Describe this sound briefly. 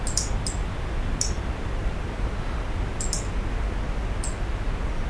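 Computer mouse clicking: about two dozen short, sharp clicks at an uneven pace, some in quick pairs, over a faint low hum.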